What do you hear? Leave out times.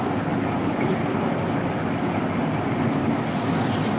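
Steady low rumbling noise with a few faint clicks.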